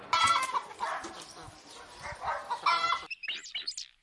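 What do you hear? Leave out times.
A run of clips of ducks and other waterfowl calling, joined by abrupt cuts.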